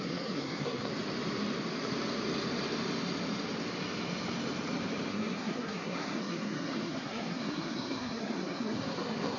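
Steady, even hum of street traffic with no distinct events.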